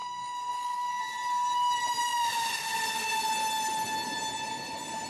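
Indian Railways WAP-7 electric locomotive's horn held in one long, steady blast as the train approaches and passes. The pitch drops slightly about halfway through as the locomotive goes by, and the rumble of the train grows beneath it.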